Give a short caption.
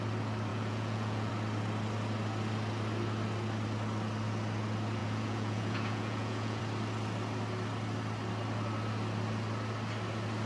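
A machine running steadily with a low, unchanging hum.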